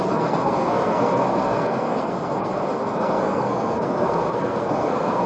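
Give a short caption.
Steady road noise inside a car cruising at about 70 km/h, picked up by a dashcam's microphone: an even rush of tyre and engine noise that swells gently now and then.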